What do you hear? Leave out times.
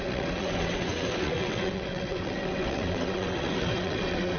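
Empty aluminum coal gondolas of a unit coal train rolling past on steel wheels: a steady, loud rolling rumble with a steady ringing tone from the wheels and occasional clacks.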